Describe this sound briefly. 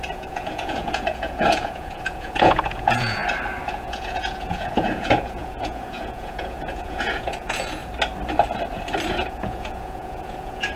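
Thin metal charging-contact strips being worked out of a Roomba dock's plastic housing and set down on a wooden bench: scattered light clicks and clinks.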